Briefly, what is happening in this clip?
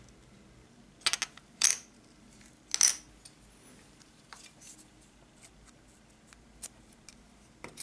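Small pieces of card being handled and set down on a plastic cutting mat.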